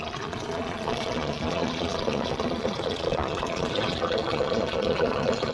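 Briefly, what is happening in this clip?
Liquid pouring in a steady stream into a plastic brewing bucket of grain during sparging.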